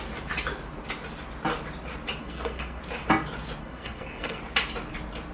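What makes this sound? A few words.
eating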